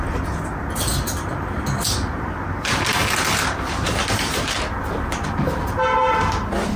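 Scattered household knocks and rustling, with a short pitched beep about six seconds in.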